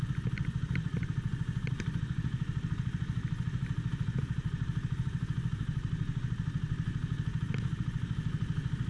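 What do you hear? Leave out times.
Mutt Akita motorcycle engine.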